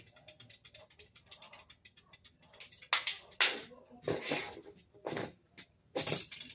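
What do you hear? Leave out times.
Two Lego spinning tops clashing: sharp plastic clacks and short rattles at irregular intervals as they strike each other.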